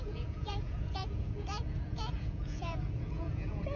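Steady low rumble of the Vande Bharat Express electric train running at speed, heard from inside the coach. A voice comes through in short phrases about twice a second.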